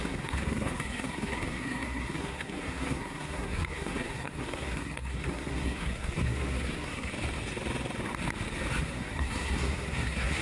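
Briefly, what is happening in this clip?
Rescue helicopter hovering close overhead: a steady, loud rotor and engine noise, with the rotor downwash buffeting the microphone.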